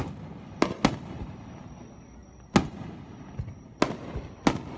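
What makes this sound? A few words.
fireworks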